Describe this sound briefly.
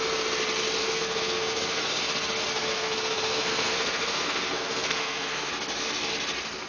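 Several snowmobile engines running and revving as the machines pull away, their pitch rising and falling.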